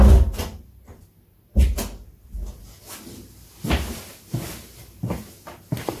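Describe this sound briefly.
Scattered knocks and thumps like a cupboard or door being handled.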